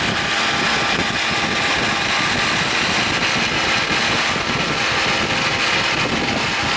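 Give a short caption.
Santa Fe diesel locomotives running downgrade in dynamic braking, heard from a car pacing alongside: a steady roar from the units and the moving car.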